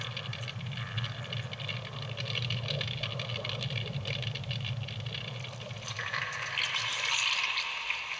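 Spooky Halloween projection soundtrack playing through a speaker: a steady low rumble under layered eerie tones, swelling about seven seconds in. Just before the end a howl rises and then holds on one note.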